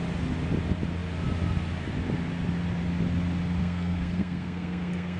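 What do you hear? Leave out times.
Diesel railcar's engine drone as it pulls away.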